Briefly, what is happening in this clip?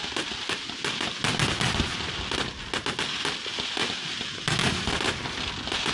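Fireworks display.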